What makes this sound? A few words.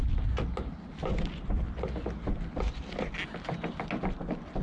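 door handle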